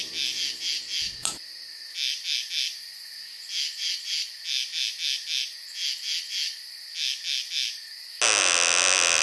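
Crickets chirping in short pulsed groups, about four or five chirps a second, as eerie night ambience. A single sharp click comes about a second in. Near the end a sudden loud noise sting breaks in and cuts off abruptly.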